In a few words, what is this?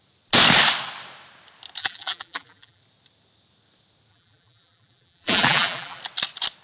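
rifle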